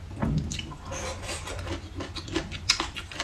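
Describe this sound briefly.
Close-miked chewing and mouth sounds of someone eating saucy braised rib and glass noodles, with many small sharp clicks of wooden chopsticks against a ceramic bowl.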